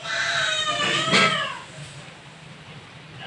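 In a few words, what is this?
vocal call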